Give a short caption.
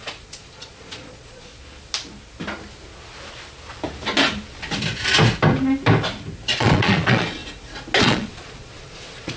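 A long-handled shovel scraping and scooping dry mortar ingredients and tipping them into a plastic bucket.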